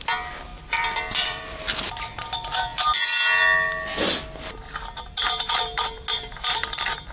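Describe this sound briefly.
Metal clanks and clicks from handling a red steel propane cylinder and its hose fittings.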